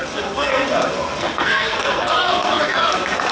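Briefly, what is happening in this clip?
Voices calling out and shouting in a boxing hall crowd during a bout, over the steady background noise of the audience.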